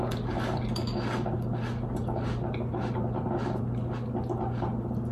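Close-up chewing of a mouthful of crunchy cereal in milk: a quick, irregular run of small crunches over a steady low hum.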